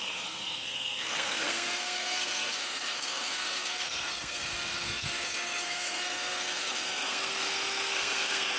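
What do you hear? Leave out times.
Pencil grinder (die grinder) working a metal pipe, a steady high motor whine under a harsh grinding rasp.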